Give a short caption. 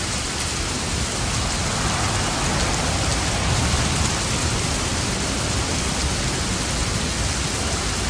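Steady rain falling.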